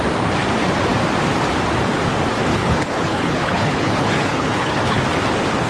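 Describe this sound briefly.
Steady rush of river water with wind buffeting the microphone.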